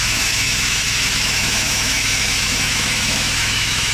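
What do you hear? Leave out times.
Homemade band sawmill running and sawing through a Paulownia log.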